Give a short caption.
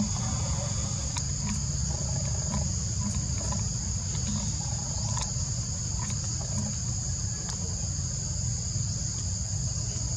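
Insects droning steadily in two high-pitched bands, over a continuous low rumble.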